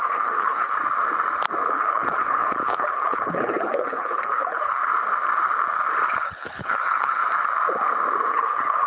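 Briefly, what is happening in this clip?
Steady rushing, gurgling water noise, with a few short wavering sounds rising out of it now and then.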